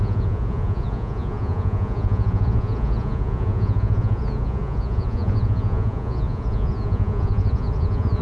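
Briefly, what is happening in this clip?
Honeybees buzzing in a steady hum as many fly in and out of a row of hive entrances. Faint high chirps run over it throughout.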